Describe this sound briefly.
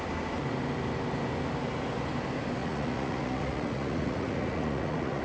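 Mayfran ConSep 2000 chip and coolant separator running: a steady motor and drive hum with a faint high whine, over a hiss of coolant spraying across its rotating filter drum.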